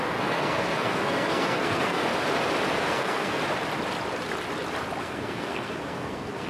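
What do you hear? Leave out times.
Ocean surf.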